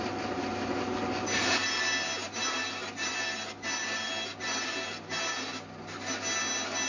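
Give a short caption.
Bandsaw cutting a wooden block.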